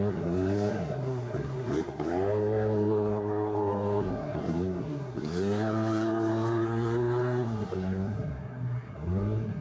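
Off-road 4x4's engine revved hard, repeatedly climbing, holding high and dropping off, with two long high-rev pulls through the middle and a short blip near the end.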